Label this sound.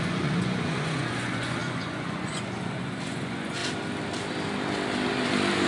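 cleaver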